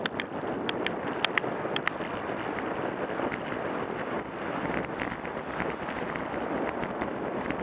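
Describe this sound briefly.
Wind rushing over the microphone of a road bike descending fast, at up to about 30 mph, with scattered sharp clicks and crackles.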